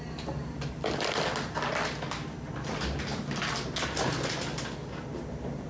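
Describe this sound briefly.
Refrigerator door opened, with rustling and clatter of items being handled.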